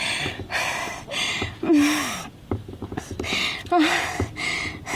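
A woman panting hard after an all-out sprint, quick heavy breaths about two a second, with two moans falling in pitch about one and a half and three and a half seconds in.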